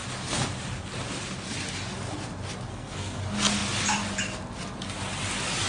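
Silk saree fabric rustling as it is handled and spread out, with a few brief louder rustles about three and a half seconds in, over a steady low hum.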